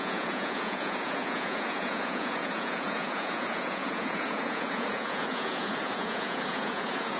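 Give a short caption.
Rushing water of a waterfall and its rocky cascade: a steady, unbroken rush of white water.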